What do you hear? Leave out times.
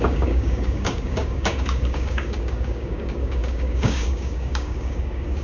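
Steady low rumble of a moving passenger train car, heard from inside, with scattered sharp clicks and knocks as a restroom door's latch is worked and the door swung open.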